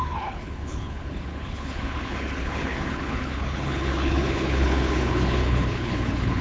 Old port, Corfu, Greece - Old Port Square - Πλατεία Παλαιού Λιμανιού
Children playing. Cars and motorbikes passing by. The square is surrounded by a parking and El. Venizelou Street.